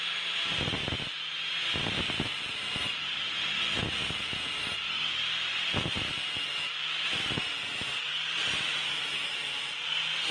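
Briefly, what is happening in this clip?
Angle grinder running with its disc against the steel of a machete blade, grinding the edge. A steady high motor whine over the rasp of the disc on steel, wavering a little as the pressure on the blade changes.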